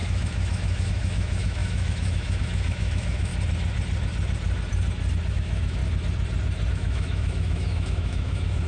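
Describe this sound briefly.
1967 Chevrolet Chevelle SS engine idling steadily.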